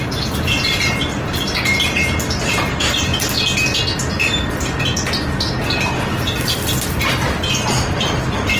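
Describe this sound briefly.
Gas wok burner running with a steady rush under a carbon-steel wok.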